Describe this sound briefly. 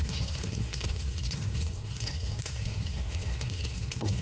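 Split wood being loaded into an open cast-iron wood stove over a crackling fire: irregular knocks and clunks of wood against wood and the iron firebox, with the fire crackling and popping throughout.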